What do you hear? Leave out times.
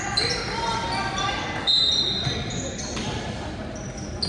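Basketball game in a school gym: a ball bouncing on the hardwood court, with scattered shouting voices of players and spectators, all echoing in the large hall.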